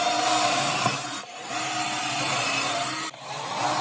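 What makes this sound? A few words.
drill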